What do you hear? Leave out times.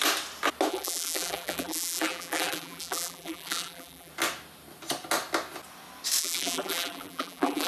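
Irregular small clicks, taps and scrapes of a hand screwdriver working screws out of a DJ controller's metal bottom panel.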